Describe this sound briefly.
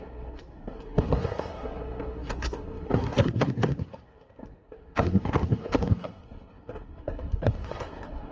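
AR-style rifle fired in quick pairs and short strings of shots. Each crack carries a short echo.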